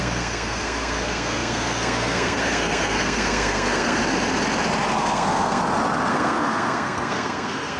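A road vehicle passing by: a rushing noise with a low engine hum that swells to its loudest about halfway through and then fades away.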